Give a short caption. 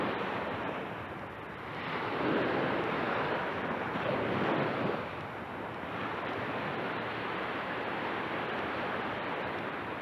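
Small ocean waves breaking and washing up a sandy beach.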